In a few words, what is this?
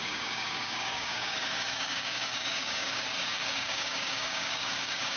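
hair dryer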